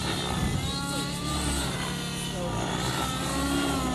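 Nitro glow-engine RC model helicopter in flight: the engine and rotors run with a high-pitched note that wavers up and down as the helicopter manoeuvres.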